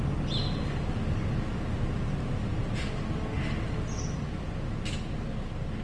hinterhof, eine baustelle, wind, in der ferne eine demo
a courtyard, a construction site, wind, a union's demonstration in the far
Berlin, Germany, 25 April 2015, 16:12